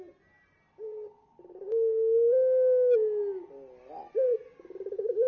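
Puter pelung, a Barbary dove kept for its long coo, cooing. A short note about half a second in is followed by a long drawn-out coo that opens with a quick stutter, holds a steady pitch and slides down at the end, and a second long coo starts near the end.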